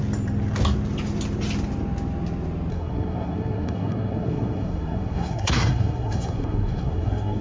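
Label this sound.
cabinet door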